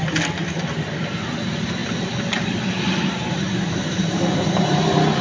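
A steady low rumble of background noise, with a couple of faint clicks.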